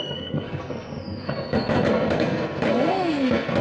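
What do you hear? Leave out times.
Fireworks bursting overhead: a rapid run of bangs and crackling pops.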